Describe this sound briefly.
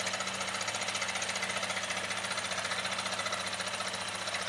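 Motor-driven scroll saw running, its thin blade chattering up and down through a wooden blank.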